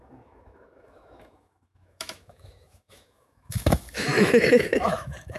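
A person falling from a stick bar onto dry grass and brush: a sharp crack a little over one and a half seconds in, then near the end a heavy landing followed by loud rustling of dry grass and twigs under the body.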